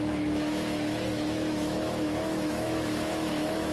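Pickup truck's engine held at high revs under heavy load as it drags a weight-transfer sled through dirt, one loud, steady engine note.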